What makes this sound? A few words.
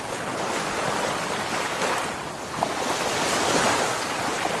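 waves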